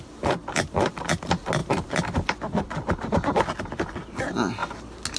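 Knife cutting through car floor carpet in quick short strokes: a run of sharp scratchy clicks, several a second, thinning out near the end.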